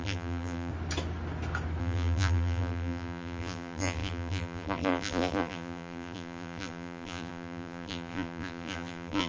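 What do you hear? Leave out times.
Spoons and chopsticks clinking against bowls and a pan during a meal: scattered light clicks.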